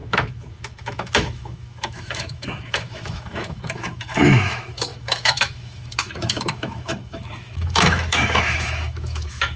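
Hand tools clicking and clinking as pliers are fetched and brought to the coolant hose clamps, with a louder clatter about seven and a half seconds in, over a steady low hum.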